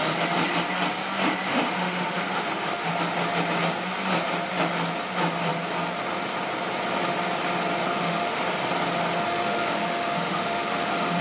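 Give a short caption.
Electric kitchen blender running, blending the green tikka marinade.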